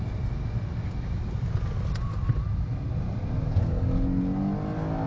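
Car engine and road rumble heard from inside the cabin at speed, the engine note climbing in pitch over the last two seconds as the car accelerates.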